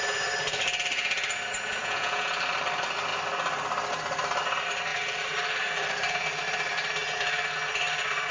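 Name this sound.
power drill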